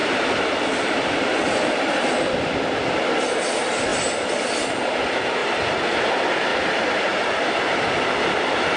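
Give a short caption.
Long freight train of open gondola wagons rolling past: a steady rumble and clatter of steel wheels on rail.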